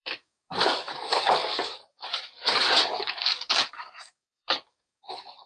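Crumpled brown packing paper rustling and crinkling as it is pulled from a cardboard shipping box, with the box flaps being handled. It comes as several irregular bursts with a few sharp crackles among them.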